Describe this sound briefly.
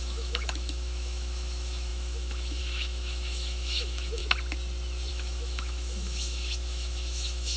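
A steady low hum from a hall's sound system, with faint scattered clicks and short high chirps over it from a film of displaying greater sage-grouse on a lek.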